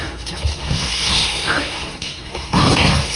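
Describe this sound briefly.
Small dog's play noises while tugging on a rope toy.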